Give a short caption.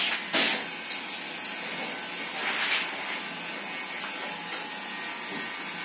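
Cardboard gift box and its packing being handled: scattered rustles and light knocks as bottles are packed, bubble wrap is laid over them and the lid is closed, over a steady mechanical hum.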